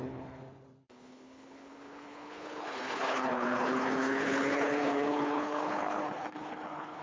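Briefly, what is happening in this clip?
Ford Ranger Raptor's 3.0-litre twin-turbo EcoBoost V6 driven hard off-road.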